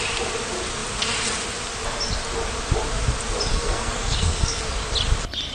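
Bees humming faintly and steadily around a tree in early flower.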